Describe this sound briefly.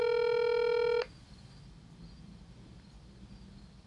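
Telephone ringback tone heard by the caller.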